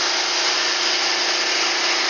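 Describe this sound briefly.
Bench-top combination belt and disc sander running steadily, with a flat panel pressed against the spinning disc in two long passes.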